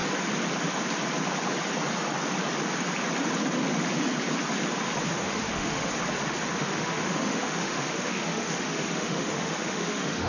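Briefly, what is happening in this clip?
Water of a small stream rushing steadily.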